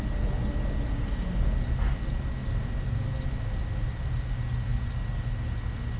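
Steady low mechanical hum with a faint steady high tone over it, and a light click about one and a half seconds in.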